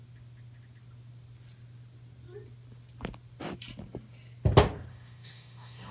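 A faint steady hum, then a short run of rustles and knocks starting about three seconds in, the loudest a sharp bump just before the five-second mark.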